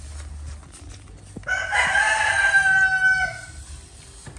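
A rooster crows once: one pitched call of about two seconds, starting a little under two seconds in, held steady and dropping away at the end.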